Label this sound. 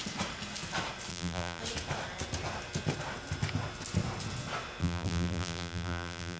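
horse hooves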